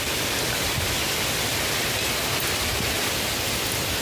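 Elephant foot yam simmering in coconut milk in an earthenware pot: a steady bubbling hiss with a few faint pops.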